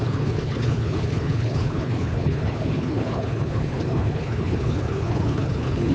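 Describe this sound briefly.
Small gasoline engines of Tomorrowland Speedway cars running as the cars drive around the track, a steady engine drone.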